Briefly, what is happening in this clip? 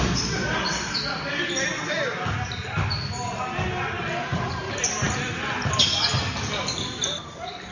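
Basketball bouncing off a hardwood-style gym court during play, with repeated dribbles and impacts, players' footsteps and voices calling out, all echoing in a large gym.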